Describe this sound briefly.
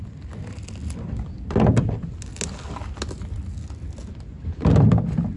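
A durian's spiky husk being pried and split open with a small knife: a series of sharp thunks and cracks.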